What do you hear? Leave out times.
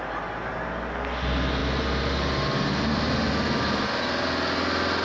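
Vehicle engine heard from inside the cab while driving, its pitch rising as it accelerates.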